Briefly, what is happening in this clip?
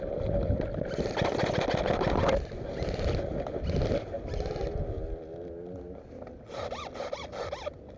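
Tall grass and brush rustling and scraping against a moving player's gear and helmet camera, with footsteps through the vegetation.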